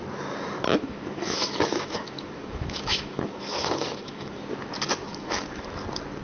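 A person eating instant noodles close to a clip-on microphone: a sharp click about half a second in, then wet slurping and chewing in short irregular spurts.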